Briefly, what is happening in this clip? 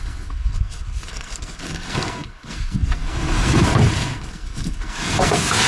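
Gear being unloaded from a pickup truck bed: a large cardboard box scraped and slid out over the bed.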